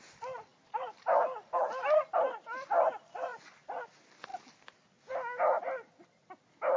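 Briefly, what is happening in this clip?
Beagles baying in quick, repeated calls, with a couple of short lulls.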